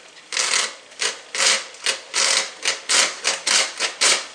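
Hand-crank metal flour sifter being turned, its wire blades scratching dry flour through the mesh screen in a run of even strokes, about two to three a second, starting about half a second in.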